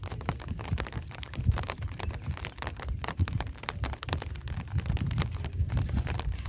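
Rain pattering, with many small irregular ticks of drops over a low, uneven rumble.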